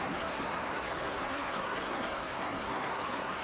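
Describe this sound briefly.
Shallow river current rushing steadily over a rocky riffle, heard close to the water.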